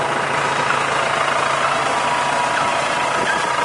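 Farm tractor's diesel engine idling steadily.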